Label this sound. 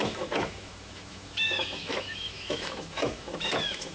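hammer, drill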